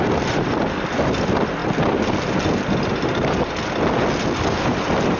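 A Mitsubishi-built city bus, similar to a Mitsubishi Fuso Aerostar K, heard from inside while it drives along: a steady rumble of the moving bus, with wind rushing in through the open windows.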